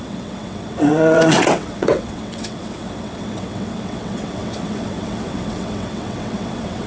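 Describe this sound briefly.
A few sharp clicks and knocks of objects being handled.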